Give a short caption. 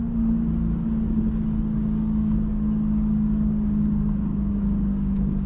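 Corvette C8's mid-mounted V8 accelerating through the gears.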